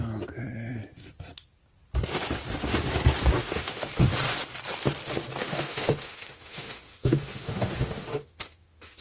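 Plastic packing material crinkling and rustling as it is handled, a dense crackle lasting several seconds, starting about two seconds in and fading out near the end.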